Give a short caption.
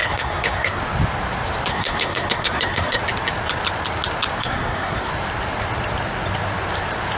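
North American beaver chewing a piece of bark held in its forepaws.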